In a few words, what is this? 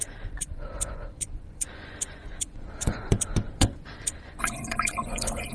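water drops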